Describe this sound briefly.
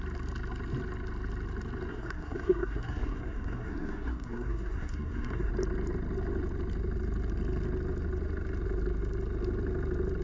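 Steady, muffled rumble heard under water, with faint steady hums running through it.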